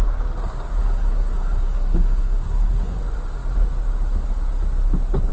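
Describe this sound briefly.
Off-road vehicle driving slowly over a sandy, gravelly track, with a steady low rumble of engine and tyres and a few brief knocks as it rolls over bumps.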